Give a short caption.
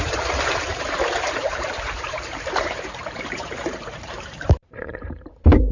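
Swarm of catfish thrashing and splashing at the water surface in a feeding frenzy over dumped food scraps, a continuous churning splash.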